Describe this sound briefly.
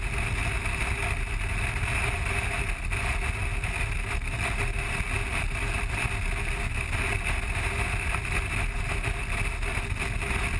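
BMW R1200 flat-twin motorcycle ridden at road speed: steady wind noise on the camera's microphone over the engine's running drone.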